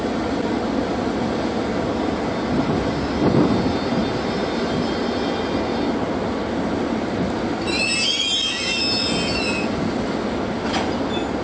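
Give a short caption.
An EF510 electric locomotive moving slowly through a freight yard, with a steady rumble and hum.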